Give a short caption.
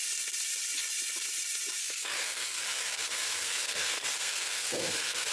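Chopped onion-flower stalks sizzling steadily as they fry in a nonstick pot, stirred with a wooden spatula.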